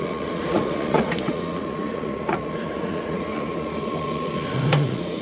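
A few faint, sharp clicks and one soft low thump about four and a half seconds in, over a faint steady high, thin tone.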